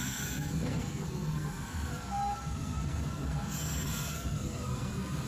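Steady low rumble of running woodworking machinery on a factory floor, with two short bursts of hissing, one at the start and one about three and a half seconds in, and a brief beep midway.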